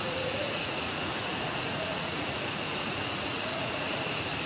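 Night insects chirring in a steady, high-pitched drone, with a short run of about five quick chirps about halfway through.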